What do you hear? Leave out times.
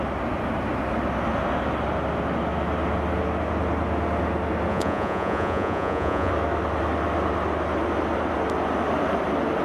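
Great Western Railway Class 43 HST power car 43187 passing close by, its diesel engine running with a steady low hum.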